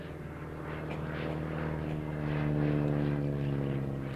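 VL Viima II biplane's Siemens-Halske Sh 14A seven-cylinder radial engine and propeller droning during an aerobatic pass, growing louder to a peak about three seconds in and then fading.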